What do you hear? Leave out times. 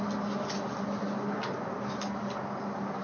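Plastic sleeve pages of a banknote album being turned by hand, giving crinkles and sharp clicks.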